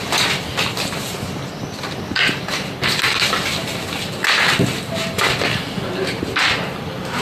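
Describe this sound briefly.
Paper and cardboard packaging rustling and crinkling as a leaflet, card and small box are handled, with a few sharp clicks.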